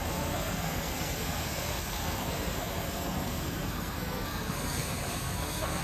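Steady rushing of a fire hose stream spraying into a burned truck's smoking engine compartment, over a low steady engine rumble.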